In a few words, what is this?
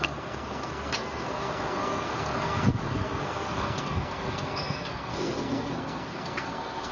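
traffic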